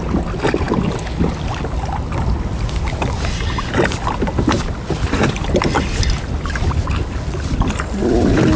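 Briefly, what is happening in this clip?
Steady wind noise on the microphone and choppy water slapping against a plastic fishing kayak's hull, with scattered short knocks and splashes.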